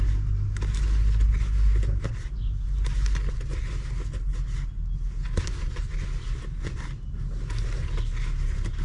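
Crochet hook working cotton yarn: soft rustling and light scattered clicks over a steady low rumble.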